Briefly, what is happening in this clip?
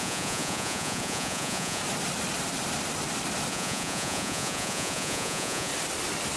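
Waterfall pouring through a natural hole in the rock, heard from close beneath the falling water: a steady, unbroken rush of splashing water.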